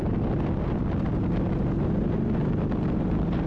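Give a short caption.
Harley-Davidson V-Rod's liquid-cooled V-twin engine running steadily at road speed, with wind rushing over the microphone.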